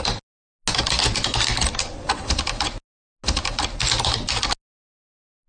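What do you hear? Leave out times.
Computer keyboard typing: rapid keystroke clicks in five short runs with silent gaps between them, each run matching a caption being typed out on screen.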